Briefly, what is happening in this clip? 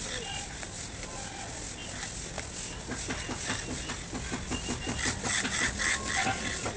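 Hand float rubbing over fresh cement-sand plaster on a wall, a rasping scrape in many short strokes, with birds calling now and then.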